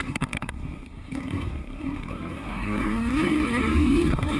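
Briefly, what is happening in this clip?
Off-road motorcycle engine running hard on a race trail, its pitch rising and falling over and over as the rider throttles and shifts. Rattling and clattering from the bike come through over the engine.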